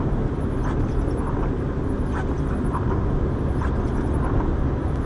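Steady road noise inside a moving car: a constant low rumble of engine and tyres on a wet road.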